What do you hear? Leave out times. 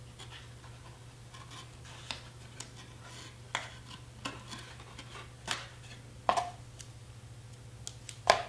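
Irregular light clicks, taps and rustles of cardstock and metal tweezers being handled on a cutting mat while a paper tab is pressed into place, over a faint steady low hum.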